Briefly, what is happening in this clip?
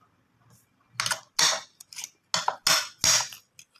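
Eating with a metal fork and spoon: clusters of short, sharp clinks and scrapes of cutlery against each other and the plate, with quiet gaps between.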